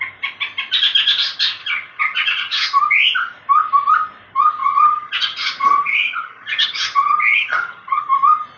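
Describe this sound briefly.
Chestnut-rumped babbler (tepus tunggir merah) singing.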